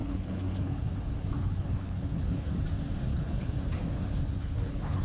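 Detachable high-speed six-pack chairlift terminal running: a steady low mechanical hum of the bullwheel and terminal machinery as chairs roll through, with a few faint clicks.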